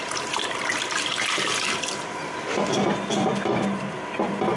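Wet sponge or cloth wiping the glass door of a wood-burning stove insert, rinsing off ash paste. A wet swish comes first, then a run of short rubbing strokes in the second half.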